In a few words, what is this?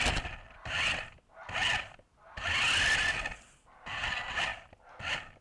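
RC car motor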